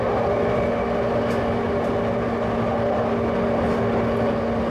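JR East E235 series electric train (Yamanote Line set with a Toshiba SiC-VVVF inverter) running at a steady speed: continuous wheel-and-rail rumble with two steady hums beneath it.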